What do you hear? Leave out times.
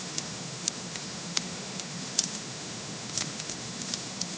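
Red oak logs burning in a wood fireplace: faint, irregular crackles and pops over a steady low background.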